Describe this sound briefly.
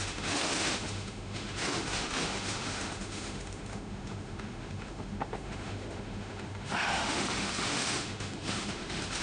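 Thin clear micro-perforated CPP (cast polypropylene) plastic bag crinkling as it is handled, opened and pulled hard between the hands to test its strength, in bursts with quieter pauses between and a couple of sharper snaps of the film.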